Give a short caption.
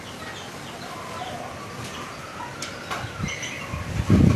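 Young serama bantam chickens peeping: scattered faint chirps.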